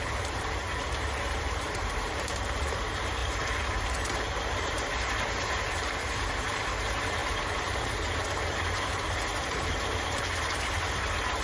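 Bean sprouts and tofu sizzling in a frying pan as they are stirred with a wooden spatula, with a couple of light knocks, over a steady low hum.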